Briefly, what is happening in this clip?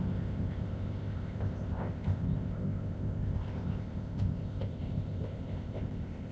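Heavy demolition machinery running.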